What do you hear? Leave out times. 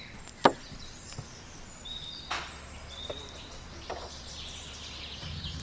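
Kitchen knife cutting through lemons on a wooden tabletop.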